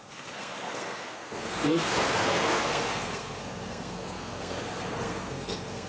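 Sea and wind ambience: waves washing with wind noise, swelling about one and a half seconds in and then holding steady. A brief voice-like sound stands out about one and a half seconds in.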